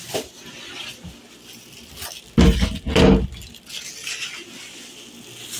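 Two loud thumps about half a second apart, with soft rustling before and after them.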